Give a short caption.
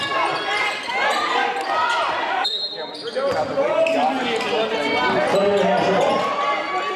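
Indoor basketball game: a ball bouncing on the hardwood court, with overlapping spectators' and players' voices and sharp squeaks and knocks throughout, echoing in the gym.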